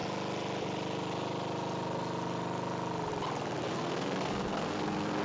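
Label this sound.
lawn tractor engine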